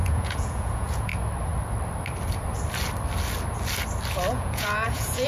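A line dancer's feet stepping and scuffing on the floor, as scattered short taps and shuffles over a steady low hum, with a brief faint voice near the end.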